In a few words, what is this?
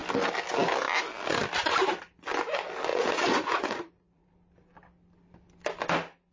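balloon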